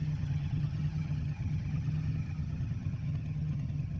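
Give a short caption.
2018 Indian Scout Bobber's V-twin idling steadily through a stage 1 exhaust, a deep, even pulse with no revving.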